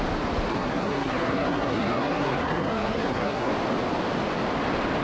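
Ocean surf washing onto a beach: a steady, even rush of breaking waves.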